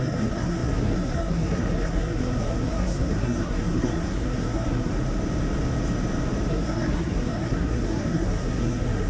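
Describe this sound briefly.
Helicopter in steady cruising flight, heard on board: a loud, unchanging drone of rotor and engine noise with a steady whine on top.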